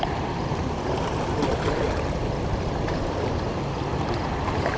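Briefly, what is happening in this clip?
Steady rushing of river water below a dam, washing against the rocky bank, with a couple of faint clicks.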